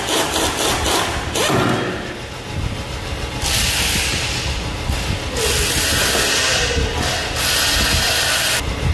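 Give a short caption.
Repair work on a tractor rotary tiller's rear leveling board. First comes a quick run of sharp metal clanks.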